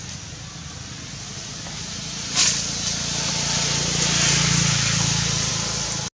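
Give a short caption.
Motor vehicles going past.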